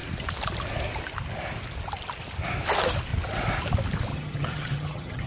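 Wind buffeting the microphone with water splashing and lapping at the surface, with a louder splash right at the start and another about two and a half seconds in.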